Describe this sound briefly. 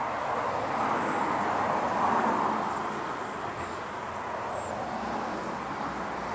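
A vehicle passing.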